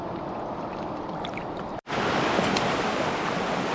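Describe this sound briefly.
Stream water rushing over rocks in rapids, a steady loud wash.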